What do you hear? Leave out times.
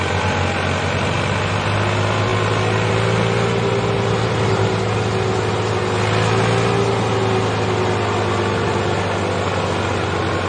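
Tractor diesel engines working under load, hauling heavily loaded sugarcane trolleys.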